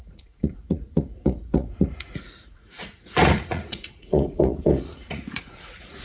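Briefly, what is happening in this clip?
A series of knocks and thuds against a sliding window and its frame.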